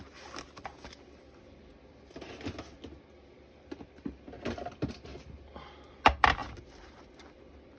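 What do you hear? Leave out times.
Clear plastic stamp storage cases being handled, with scattered clacks and knocks and some rustling between them.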